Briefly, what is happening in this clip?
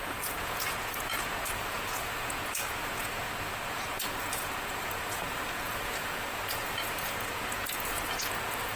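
Close-up eating sounds: chewing raw carrot, faint.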